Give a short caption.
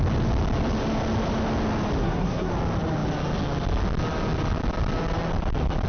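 Yamaha KT100 100cc two-stroke kart engine at racing speed, loud, its revs climbing along the straights and dropping back into the corners again and again. Some wind noise on the microphone.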